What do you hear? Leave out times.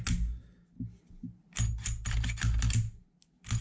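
Norsso slide being fitted onto a SIG P320 frame by hand: clusters of sharp clicks and rattles of the slide and frame parts, with dull knocks from handling the pistol.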